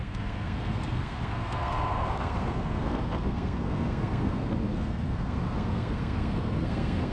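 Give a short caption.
Steady wind rush and road noise from a moving motor scooter, with a low engine drone underneath, picked up by an action camera mounted on the scooter.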